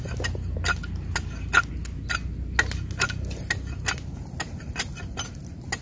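Large knife shaving and chopping down a bamboo pole, a run of sharp, irregular clicks and taps about two to three a second, over a steady low rumble.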